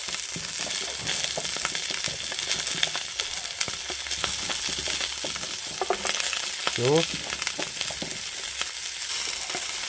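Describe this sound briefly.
Oxtail, marrow bones and vegetables sizzling as they sear hard in a pot, the browning stage of a beef stock, with scattered short clicks.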